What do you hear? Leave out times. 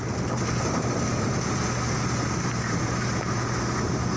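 Steady low drone of heavy ship and deck-crane machinery, with a deep constant hum.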